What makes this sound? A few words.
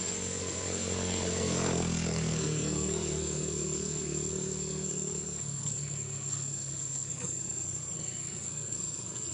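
vehicle engine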